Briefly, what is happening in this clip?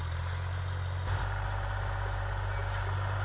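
John Deere 5103 tractor's three-cylinder diesel engine running steadily under load, pulling a rotavator whose blades churn through the soil.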